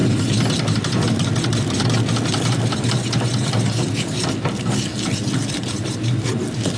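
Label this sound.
whisk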